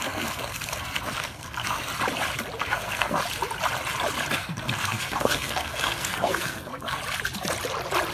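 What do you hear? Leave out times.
Water splashing and sloshing as a person wades barefoot and works with their hands in shallow muddy water.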